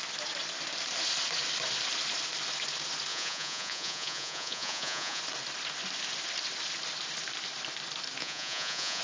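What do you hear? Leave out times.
Fish pieces frying in hot oil in a pan.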